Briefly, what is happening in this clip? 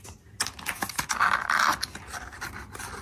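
Handling and opening the cardboard and paper packaging of an Apple MagSafe charger: irregular scraping, rustling and crinkling with scattered clicks and taps.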